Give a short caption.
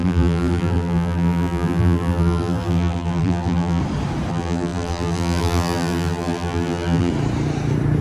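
Street traffic with car engines running in a steady low rumble.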